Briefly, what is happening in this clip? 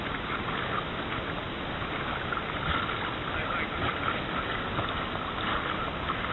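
Shallow seawater sloshing and lapping around a wading angler, with the faint whir and ticking of a spinning reel being cranked slowly to bring a lure back.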